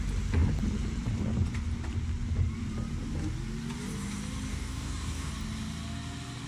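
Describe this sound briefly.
Dennis Elite 6 bin lorry's diesel engine running as the truck pulls away down the road.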